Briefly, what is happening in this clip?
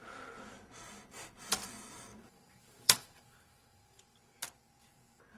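Keys struck one at a time on a Compaq Presario laptop keyboard.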